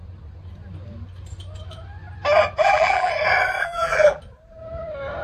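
A rooster crowing once: a loud call of about two seconds with a short first note and a long last note that falls away. A quieter, steadier call follows near the end.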